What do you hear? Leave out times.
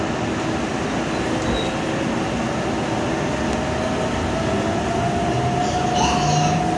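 Keikyu 600 series electric train pulling away, heard from inside the car: the traction motors' whine climbs slowly in pitch as it accelerates, over a steady rumble of the running gear.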